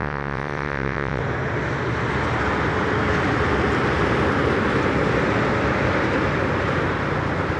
Recorriendo el Camino de Hueso, desde los límites rurales de Mercedes hasta la Ruta Nacional 5
Buenos Aires, Argentina, 17 June 2018